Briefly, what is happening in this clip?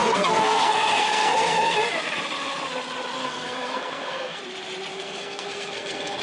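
Traxxas M41 RC boat's brushless motor and propeller whining at speed.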